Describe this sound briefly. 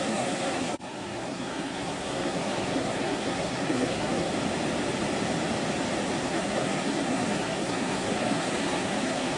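Ocean surf breaking on a beach: a steady, dense wash of waves.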